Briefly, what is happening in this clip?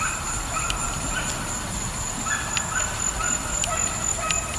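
Birds calling in short whistled notes over a steady high insect drone and a low rumble.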